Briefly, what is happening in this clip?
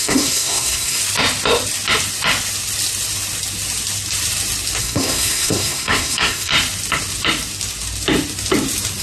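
Veggie burger patties sizzling steadily in a little oil in a frying pan. Over the sizzle come runs of sharp clicks and taps as a spoon scoops mixture from a glass bowl and shapes new patties in the pan.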